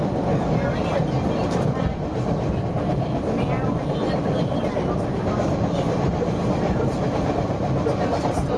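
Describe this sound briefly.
MBTA Orange Line subway train running along the track, heard from inside the car: a steady rumble of wheels on rails.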